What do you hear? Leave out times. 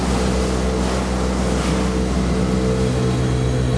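An engine-driven sludge pump running steadily as it draws sludge out of the tank through a suction hose: a constant mechanical hum whose note shifts a couple of times.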